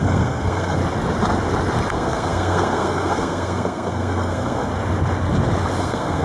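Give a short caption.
High-speed catamaran passenger ferry Valö running at speed: a steady low hum with the rush of its wake under wind on the microphone.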